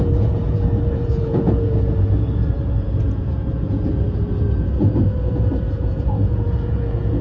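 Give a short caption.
Interior running noise of a JR 223 series 2000 motor car with a Toshiba IGBT inverter: a steady low rumble under a whine from the traction motors and inverter that falls slowly in pitch as the train slows for its next stop. A few sharp clicks stand out over it.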